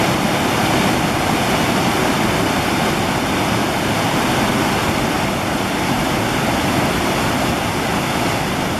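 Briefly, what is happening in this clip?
Whitewater cascade tumbling over boulders in a rocky creek.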